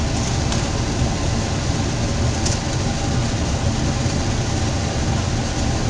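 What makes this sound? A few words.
spoon and saucepan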